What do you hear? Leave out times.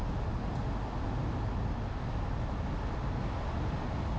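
A car driving steadily along a paved road: a continuous low rumble of engine and tyres.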